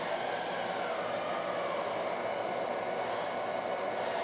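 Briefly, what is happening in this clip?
Cincinnati Gilbert horizontal boring mill running: a steady machine hum with a constant high whine.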